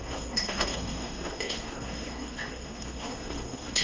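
A person eating rice and side dishes with their fingers: a few short, sharp chewing and mouth clicks, the loudest near the end, over a steady high hiss.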